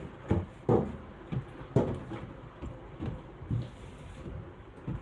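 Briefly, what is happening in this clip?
A metal baking tray knocking and clattering on a stainless steel worktable as balls of dough are set onto it: a dozen or so irregular knocks.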